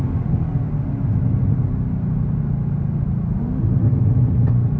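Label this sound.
car engine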